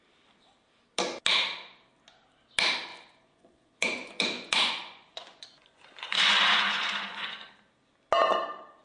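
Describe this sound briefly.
A series of sharp knocks of hard objects, about seven, each ringing briefly.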